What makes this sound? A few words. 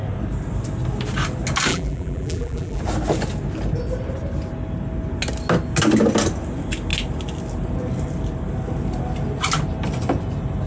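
tool handling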